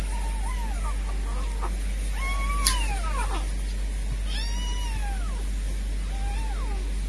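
Grey Korat kitten meowing, a string of about six short meows that each rise and fall in pitch, the loudest a little after two and a half seconds in.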